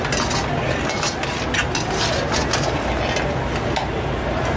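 Kitchen background: scattered clinks and clicks of dishes and utensils over a steady low rumble, with one sharper click about four seconds in.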